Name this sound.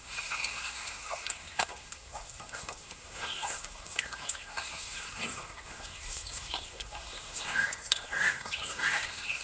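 chicken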